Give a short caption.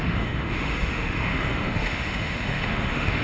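Wind rushing over an action camera's microphone under a parasail: a steady rush with a low rumble and no distinct events.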